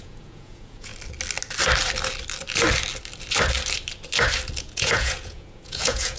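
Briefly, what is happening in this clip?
Cabbage being chopped with a kitchen knife on a wooden cutting board.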